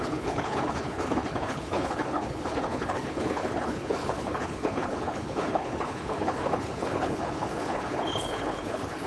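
ValmetSchlieren escalator running: a steady mechanical clatter and rattle of the moving steps and drive, full of small clicks. A short high tone sounds briefly about eight and a half seconds in.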